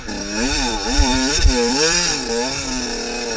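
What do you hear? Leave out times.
Enduro dirt bike engine revving up and down in quick repeated bursts as the rider works the throttle at low speed over rocks.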